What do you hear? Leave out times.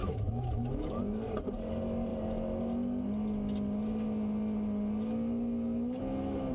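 Tuned Opel Ascona rally car's engine heard from inside the cockpit, driven hard with revs climbing, dropping at gear changes and climbing again several times. Sharp clicks and rattles run through the engine note.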